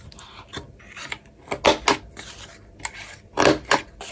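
Desktop corner-rounder punch cutting the corners of kraft-paper cards: two sharp clicks in quick succession, heard twice, a little under two seconds apart.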